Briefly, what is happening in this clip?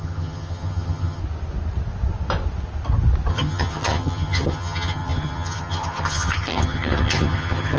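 Irregular metallic clinks and knocks of steel hitch pins, clips, chain and lift arms being handled and fitted on a garden tractor's three-point hitch.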